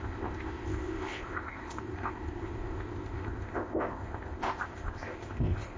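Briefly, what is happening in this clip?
Beef pot roast broth simmering in a cast iron Dutch oven: small irregular pops and bubbling.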